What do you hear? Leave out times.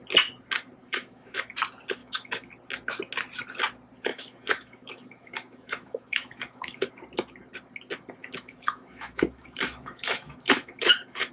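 Close-miked chewing of Samyang Hot Chicken instant ramen.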